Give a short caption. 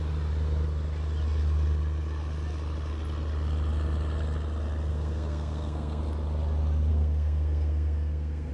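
Steady low rumble of a passenger train coach rolling slowly over the tracks, heard from its open doorway.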